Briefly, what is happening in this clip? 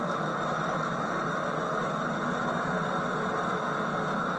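Steady whirring rumble of HO-scale model trains running on the layout's track, with tape hiss over it.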